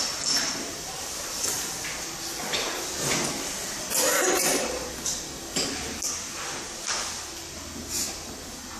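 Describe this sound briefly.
Marker pen writing on a whiteboard: a run of short scratchy strokes and brief squeaks.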